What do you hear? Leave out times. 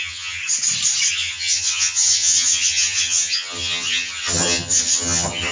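Budgerigars chattering: a fast, unbroken run of high chirps and clicks.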